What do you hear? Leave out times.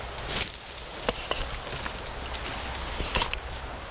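Twigs and branches of a dense rhododendron thicket rustling and snapping as people push through it, with steps on leaf litter: a run of irregular sharp cracks and clicks over a steady rustle.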